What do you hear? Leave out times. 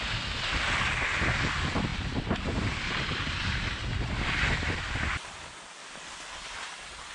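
Wind buffeting a body-worn camera's microphone while skiing downhill, with the hiss and scrape of skis sliding over packed snow that swells and fades with each turn.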